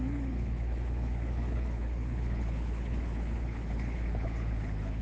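A vehicle engine running steadily under load, with a deep drone and the rumble of tyres on a rough gravel track as it climbs.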